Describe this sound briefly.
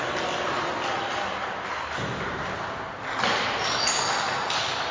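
Table tennis balls clicking off bats and tables in quick, irregular strings of clicks, from rallies on more than one table.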